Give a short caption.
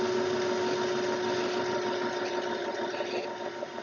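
Boxford lathe running, with a boring bar cutting a taper bore in the spinning collet holder.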